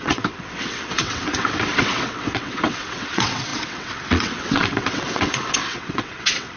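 Irregular sharp knocks and clicks, about a dozen, over a steady rustling.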